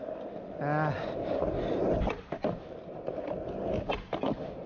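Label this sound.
skateboard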